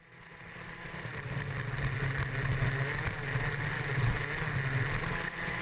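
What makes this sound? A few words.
RC car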